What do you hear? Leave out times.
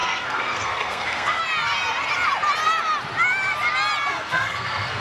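A basketball being dribbled on a hardwood gym floor during live play, under a steady murmur of crowd chatter.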